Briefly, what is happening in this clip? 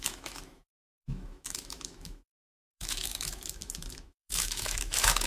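Topps Chrome trading cards being slid and flipped against each other in the hands, a rustling with many small clicks in four bursts, each cut off to dead silence.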